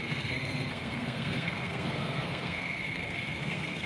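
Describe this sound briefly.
A vehicle engine idling steadily amid street traffic noise.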